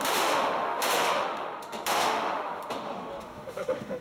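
Glock 19C 9mm pistol firing three loud shots roughly a second apart, each ringing out and fading in the reverberant indoor range, followed by fainter sharp cracks.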